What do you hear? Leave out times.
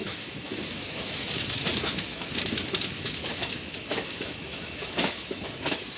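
Deccan Queen express coaches rolling out of the station: wheels clattering in irregular clicks over rail joints and points over a steady rumble, heard from the open coach door.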